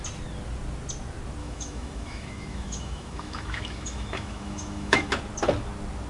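Cranberry juice poured from a bottle into a metal jigger, then dribbled from the jigger over ice in a stemmed glass. Near the end come a few sharp clinks as the jigger and bottle are set down on the table.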